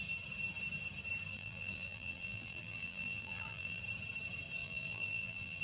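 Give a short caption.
A chorus of insects shrilling steadily, a high-pitched drone at several fixed pitches that never lets up.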